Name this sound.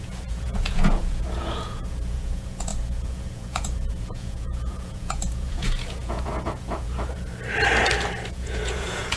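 clicks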